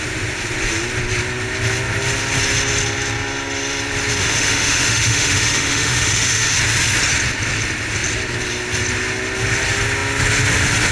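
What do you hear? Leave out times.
Yamaha R6 sportbike's inline-four engine under way, its note rising several times and dropping back as the bike speeds up and changes gear, over a steady low wind rumble on the mounted camera's microphone.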